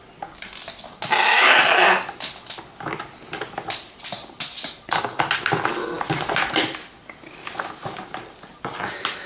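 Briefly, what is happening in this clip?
Blue-and-gold macaw playing in a plastic bucket of water: bursts of splashing and knocks against the bucket, with the bird's own calls.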